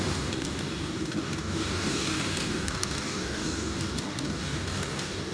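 N-gauge model train coaches rolling past on a curved track, their wheels ticking and clicking faintly with a steady rolling hiss. The sound drops away near the end as the last coach moves off.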